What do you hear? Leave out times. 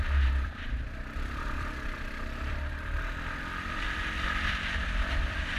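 ATV engine running steadily as the quad rides a rough dirt trail, under a heavy low rumble, with short rattles and scrapes from bumps along the way.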